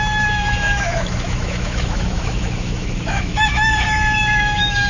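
A rooster crowing twice. Each crow has a few short opening notes and then one long held note: the first crow ends about a second in, and the second starts a little past three seconds in. A faint low hum runs underneath.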